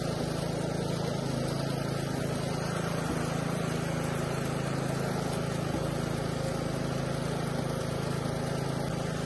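Westwood S1300 ride-on mower's engine running at a steady, unchanging pitch while the mower is driven across a lawn.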